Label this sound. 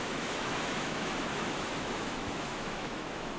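ocean waves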